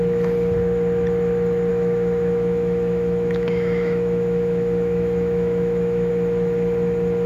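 A steady, unchanging hum with a clear pitch, the constant background noise of the recording.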